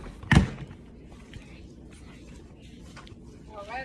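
Handling of a plastic glue bottle at a tabletop: one sharp knock about half a second in, then faint rustles and small taps.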